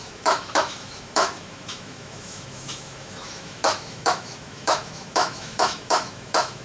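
Stylus clicking against the glass of an interactive touchscreen board as letters are written, a sharp click each time the pen tip touches down. The clicks come in two runs, with a pause of about two seconds between them.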